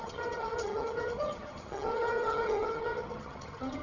Berlin: Vermessungspunkt Maybachufer / Bürknerstraße - Klangvermessung Kreuzkölln ::: 18.07.2011 ::: 18:23
Berlin, Germany, 18 July 2011